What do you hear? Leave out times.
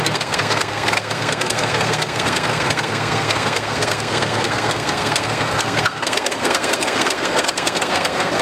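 Engine of an early Best Sixty crawler tractor running steadily.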